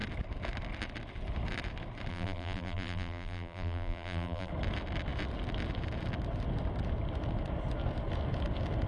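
Mountain bike rolling along a dirt trail, heard from a camera mounted on its seat post: a steady low rumble of wind on the microphone and of the bike moving, with many small rattles and clicks from the frame over the bumps.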